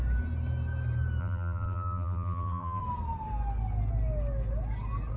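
Fire department emergency vehicle siren wailing, heard from inside a car: the tone rises, falls slowly over about four seconds, then sweeps up again near the end, over a low steady engine and traffic rumble.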